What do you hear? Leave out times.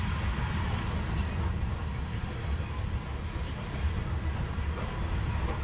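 Freight train of coal hopper cars rolling past: a steady low rumble of steel wheels on the rails.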